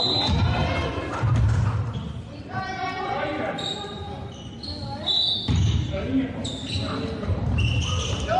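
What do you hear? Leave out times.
A basketball bouncing on a wooden court floor during play, with repeated short thuds, echoing in a large sports hall.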